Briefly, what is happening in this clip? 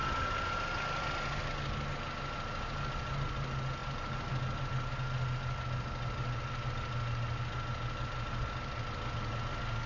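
Mini One R50's 1.6-litre four-cylinder petrol engine idling steadily, heard close up under the open bonnet, with a thin steady high whine running through it.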